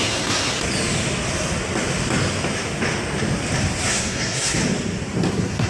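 Factory floor noise on a power-tool assembly line: a steady machine din with frequent irregular clicks and clanks of parts being handled. The sound drops out for a moment near the end.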